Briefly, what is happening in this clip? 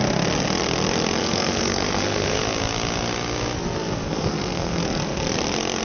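Onboard sound of a racing go-kart's small engine at speed on a dirt oval.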